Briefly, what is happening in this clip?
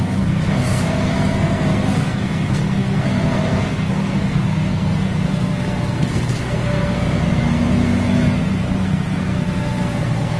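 1994 Mercedes-Benz O 405 G articulated bus under way, its diesel engine running with a steady drone.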